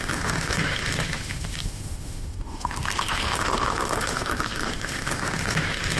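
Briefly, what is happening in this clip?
Hot oil sizzling and crackling around breaded chicken drumsticks being shallow-fried in a pan.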